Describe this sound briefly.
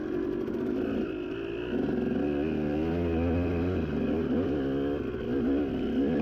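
Off-road vehicle engine working up a rocky trail.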